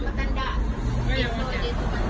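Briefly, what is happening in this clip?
Hong Kong double-decker tram running, a steady low rumble from the car, with passengers' voices over it.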